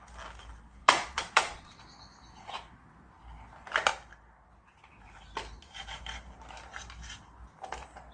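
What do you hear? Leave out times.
Irregular sharp clicks and snaps of small plastic parts of a 1:16 scale radio-controlled tractor being handled and worked on.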